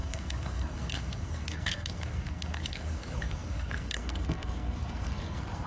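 Aerosol spray-paint can hissing in short bursts through the first four seconds, then stopping, over a steady low rumble of street noise.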